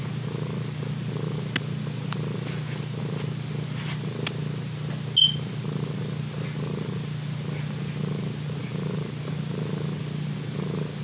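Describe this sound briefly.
Domestic cat purring steadily close to the microphone.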